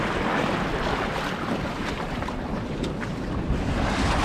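Wind rushing over the microphone, with small waves washing into the mat of sargassum seaweed at the water's edge.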